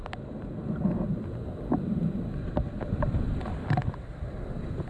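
Rushing white water of a river in flood, heard from a kayak running the rapid, with low rumbling wind on the microphone. Several short, sharp water slaps and splashes from paddle strokes and waves against the boat.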